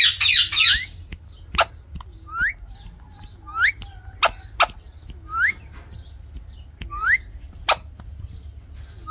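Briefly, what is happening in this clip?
Alexandrine parakeets calling.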